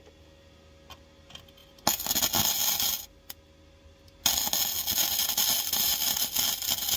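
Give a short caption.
MIG welder arc crackling and hissing in five bursts as it welds the steel rear floor pan of a car.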